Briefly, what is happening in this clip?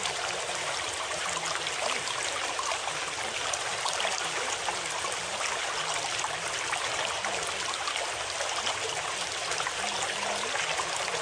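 Steady sound of running water, like a flowing stream, with a fine flickering texture and no change in level.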